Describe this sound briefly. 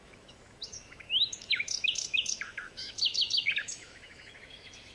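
Songbirds singing.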